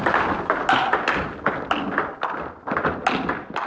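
Table tennis rally: the celluloid ball clicking off the bats and the table in a quick, irregular run of sharp taps.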